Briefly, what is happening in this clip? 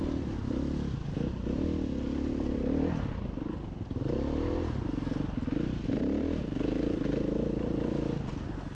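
KTM EXC enduro motorcycle engine running under constantly changing throttle while the bike is ridden over rough ground, its pitch rising and falling with each blip of the throttle.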